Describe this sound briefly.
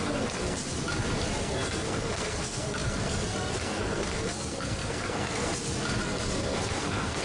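Vertical triple-expansion steam pumping engine running: a steady hiss of steam over the clatter of its valve gear, with a slow regular beat.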